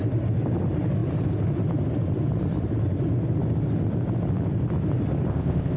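Wind buffeting the microphone of a camera on a moving bicycle, a steady low rumble mixed with road noise, cutting in abruptly at the start.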